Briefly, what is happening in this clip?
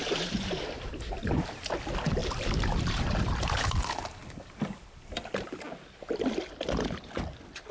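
Water sloshing against a small fishing boat's hull, with wind on the microphone.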